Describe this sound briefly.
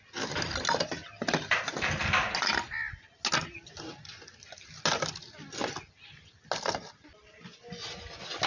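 Fired terracotta pot shards clattering and scraping against each other as they are picked up from a heap and laid down, in irregular bursts of clinks and sharp knocks.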